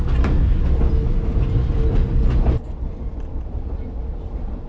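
Passenger train coach rumbling and rattling along the track, heard from inside the car, with scattered clicks and a faint steady hum. About three seconds in it drops abruptly to a quieter, steady rumble.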